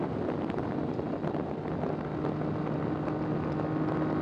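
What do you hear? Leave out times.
Yamaha XS750's air-cooled three-cylinder engine running at a steady highway cruise, under heavy wind rush on the microphone.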